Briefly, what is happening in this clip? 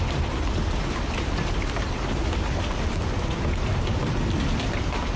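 Steady rain falling and pattering on surfaces.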